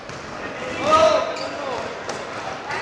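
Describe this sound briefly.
Basketball game in a large sports hall: a ball bouncing on the court floor amid players' shouts and calls.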